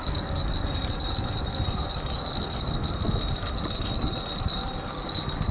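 Spinning reel being cranked steadily, its gears giving a continuous high whirring whine that pulses with the turns of the handle, with wind rumbling on the microphone.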